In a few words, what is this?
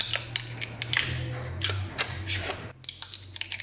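screwdriver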